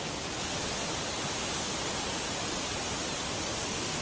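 Loud, steady rush of white water from a mountain stream cascading over boulders.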